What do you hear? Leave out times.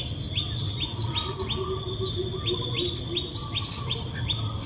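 Outdoor insect chorus: a steady high drone with rapid chirping throughout.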